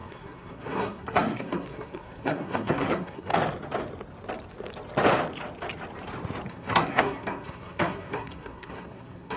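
Irregular close-up rustling, crunching and knocking noises, with a brief high chirp just before the end.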